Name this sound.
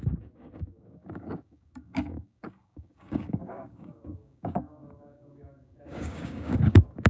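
rustling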